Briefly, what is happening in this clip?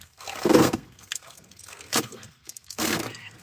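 Water sloshing and trickling as strawberries are washed by hand in a stone basin fed by running water.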